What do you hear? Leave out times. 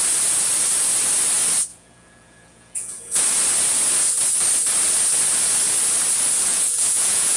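Electric welding arc burning with a loud, steady hiss.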